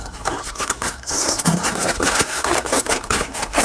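Folded cardstock being handled and pressed: scattered light rustles, crinkles and small taps of stiff paper.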